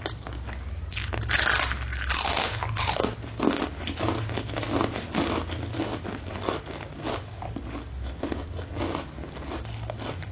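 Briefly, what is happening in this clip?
Close-up eating sounds.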